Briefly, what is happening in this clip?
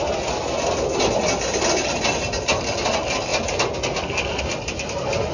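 Freight train wagons rolling past close by.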